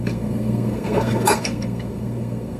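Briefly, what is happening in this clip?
Sharp metal clinks and knocks from a wood blank being taken off the lathe's drive centre and fitted into a four-jaw metal chuck.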